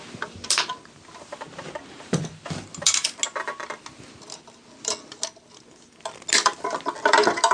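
Pliers clicking and clattering against an old battery charger's metal case and parts as it is taken apart. Scattered small clicks and knocks, a sharp snap a little past halfway, and a busier run of rattling near the end.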